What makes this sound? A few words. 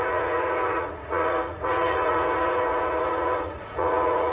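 train horn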